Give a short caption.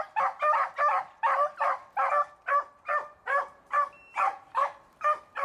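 Beagles baying on a rabbit's scent trail.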